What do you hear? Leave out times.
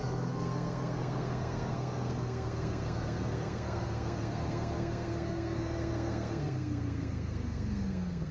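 Side-by-side UTV engine running steadily while driving.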